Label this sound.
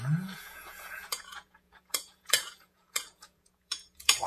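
spoon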